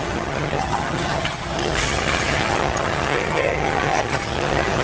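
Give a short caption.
Ice-rink background during a hockey scrimmage: spectators chatting in the stands over the steady scrape of skates on the ice, with a few sharp clacks of sticks and puck.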